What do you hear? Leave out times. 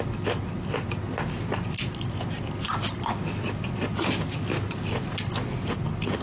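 Close-miked crunchy chewing of a mouthful of Thai-style chicken feet with green mango.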